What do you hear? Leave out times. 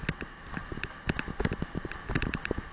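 Rapid, irregular clicking and knocking of a wheeled dog-sled training rig and its camera mount jolting over a rough trail behind a running husky team, over a faint steady hum.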